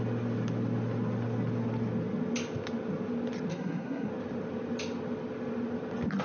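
Kitchen room tone with a steady appliance hum that stops about two and a half seconds in. A few sharp clicks and light knocks follow, with a cluster near the end, as tart filling is spooned into metal tart pans.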